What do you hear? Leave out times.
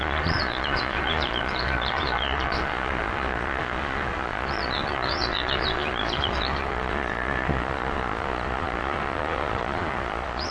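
Steady distant rumble of a freight train moving away, hauled by a GE C36-7i diesel locomotive, with a songbird singing three short, quick twittering phrases over it.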